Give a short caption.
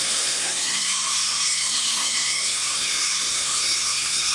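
A compressed-air blow gun hisses as it blasts the gear on the Stover Duro engine's shaft.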